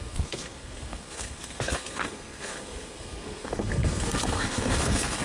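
A few sharp knocks and cracks, then, about two-thirds of the way in, footsteps rustling and crunching through undergrowth and dry palm litter.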